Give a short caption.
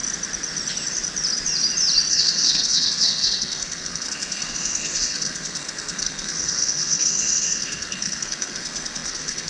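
Insects trilling steadily at a high pitch.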